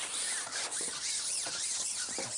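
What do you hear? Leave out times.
Handling noise as a long carbon fishing pole is shipped back through the hands: rustling and scattered light clicks over a steady hiss.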